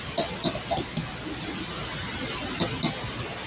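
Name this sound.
click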